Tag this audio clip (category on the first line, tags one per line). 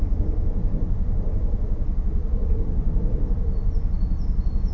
Soundscapes > Nature
field-recording
meadow
phenological-recording
raspberry-pi
soundscape
nature
alice-holt-forest
natural-soundscape